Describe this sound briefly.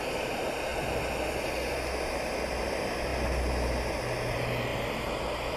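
Handheld electric hair dryer running steadily: a constant rush of blown air over its motor hum, heating a motorcycle tank sticker to soften the adhesive so it can be peeled off.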